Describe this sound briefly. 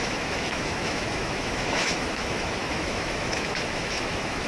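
Steady forest background hiss with a few light, scattered clicks and snaps.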